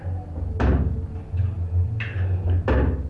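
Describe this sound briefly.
Eggs being cracked against the rim of a mixing bowl.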